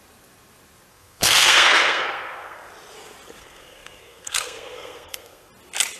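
A single .22 LR rifle shot from an FN-made Browning Trombone pump-action, a sharp crack whose echo dies away over about a second and a half. About three seconds later come a few sharp metallic clicks as the pump forend is worked back and forward to eject the case and chamber the next round.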